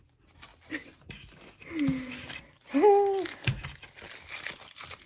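A woman's voice making two short wordless sounds, the louder held briefly about two and a half seconds in, with light crinkling and rustling of paper being handled.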